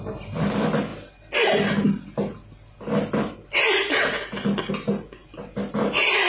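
A woman laughing in several breathy bursts.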